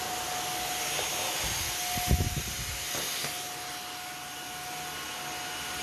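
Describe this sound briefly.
Cordless stick vacuum cleaner running steadily with a constant whine as its floor head is pushed over the floor.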